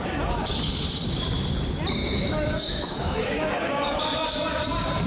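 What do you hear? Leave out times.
A basketball bouncing on a wooden court in a large, echoing sports hall, with players' and onlookers' voices calling throughout.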